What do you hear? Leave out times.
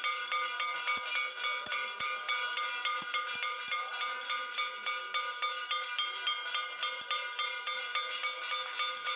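Metal temple bells ringing rapidly and without pause, several pitches sounding together in a dense, steady clangour: the bell-ringing that accompanies the aarti lamp offering.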